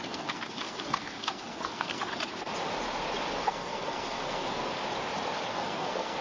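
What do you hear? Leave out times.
Steady rushing of a stream, with scattered wet clicks and smacks of pigs eating rice from a wicker basket.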